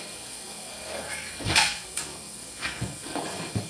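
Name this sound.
caulk gun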